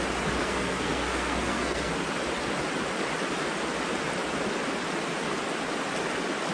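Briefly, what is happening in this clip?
Shallow creek water flowing over a rocky bed: a steady, even rushing.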